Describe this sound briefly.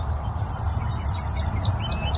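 Steady high-pitched drone of insects over a low rumble.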